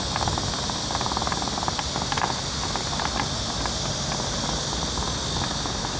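Outdoor ambience: a steady high-pitched insect drone over a low rumble, with scattered light clicks.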